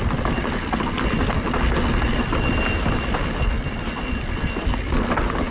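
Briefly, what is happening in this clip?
Mountain bike rolling fast over a dirt singletrack: knobby tyres crunching on the packed dirt, with a continual clatter of the frame, chain and components over bumps, and wind rumbling on the helmet camera's microphone.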